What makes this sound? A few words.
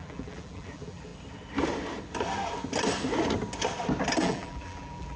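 lawn mower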